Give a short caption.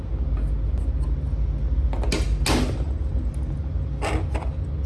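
Irregular clicks and knocks of hard 3D-printed plastic parts and a caster's metal mounting plate being handled and fitted together against a metal cart, a few sharper knocks standing out, over a steady low rumble.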